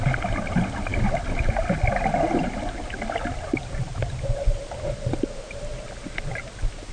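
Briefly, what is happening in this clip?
Muffled underwater sound picked up by a GoPro camera in its waterproof housing: a steady low rumble of water moving around the housing.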